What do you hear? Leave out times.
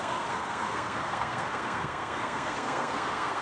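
Steady road traffic: cars running along the road, a continuous hiss of tyres and engines that swells a little as vehicles pass.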